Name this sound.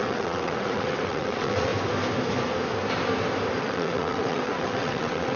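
welding machinery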